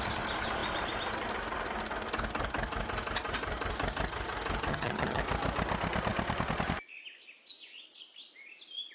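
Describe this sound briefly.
Birds chirping.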